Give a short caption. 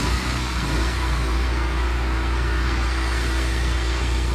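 Steady low engine drone of pipe-bursting equipment running while new pipe is pulled through the split old line.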